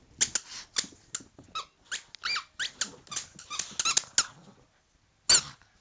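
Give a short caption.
Dog chewing a squeaky ball.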